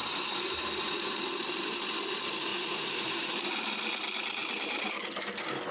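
Drill press running, its freshly sharpened bit boring a hole through a metal door bracket: a steady motor whine mixed with the scraping of the cut. The sound changes about five seconds in.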